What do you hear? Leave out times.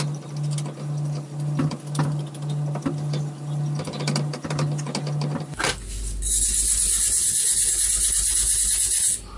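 Bristle paintbrush scrubbing over wet, rusty steel wrenches in short, repeated strokes.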